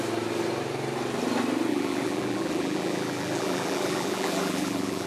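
An engine running steadily, its pitch wavering slightly up and down.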